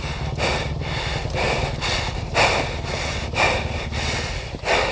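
Heavy panting breaths, about two a second, over the low, even pulsing of a 2016 Kawasaki KX450F's single-cylinder four-stroke engine idling.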